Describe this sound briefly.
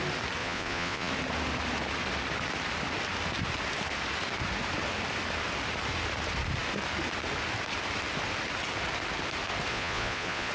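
Steady rain: an even hiss with scattered sharp ticks of single drops.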